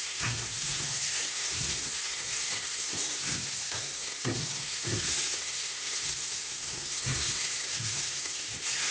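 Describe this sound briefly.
Jerk chicken sizzling on the grate of a charcoal grill: a steady hiss, broken by occasional short knocks.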